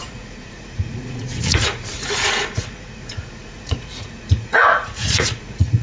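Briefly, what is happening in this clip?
Chef's knife slicing through a peeled daikon radish into thick rounds, each cut ending in a sharp knock on a plastic cutting board, several times with gaps between.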